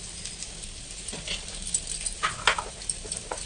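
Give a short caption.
Urad dal paste and spices in a hot oiled nonstick pan, the oil crackling faintly: a few scattered small pops over a low steady hum.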